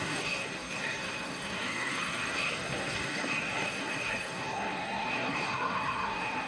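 Train wheels squealing over a continuous rolling noise, with several high, drawn-out squeal tones that grow stronger in the second half.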